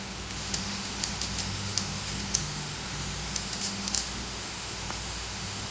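Cats chewing dry kibble: scattered small, crisp crunches and clicks at an irregular pace, over a steady low hum.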